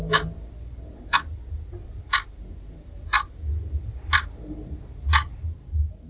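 Clock ticking faintly, one sharp tick a second, with a faint low rumble underneath.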